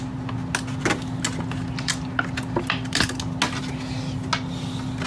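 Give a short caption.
Small plastic clicks and taps, irregular and scattered, as small plastic doll accessories are handled and freed from their packaging.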